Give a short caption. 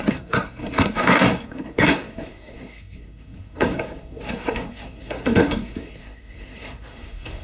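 Irregular plastic clicks, knocks and rattles from handling a Dirt Devil Featherlite upright vacuum's hose and plastic attachment tools, with the motor off.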